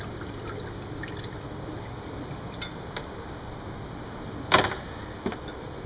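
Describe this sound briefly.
Electrolyte water trickling and dripping off a cast iron muffin pan as it is lifted out of a bucket of washing-soda solution.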